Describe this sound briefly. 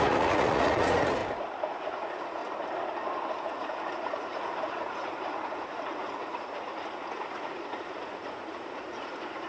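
A long train of narrow-gauge slate wagons rumbling and clattering over the rails.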